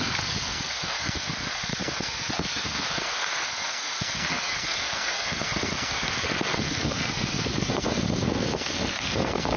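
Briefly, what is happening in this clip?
Steady hiss of wind and skis sliding on snow.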